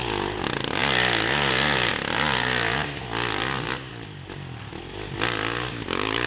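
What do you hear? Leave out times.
Off-road motorcycle engines running at a race, with several engines overlapping.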